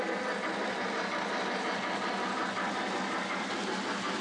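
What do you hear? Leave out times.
O-gauge three-rail model train running.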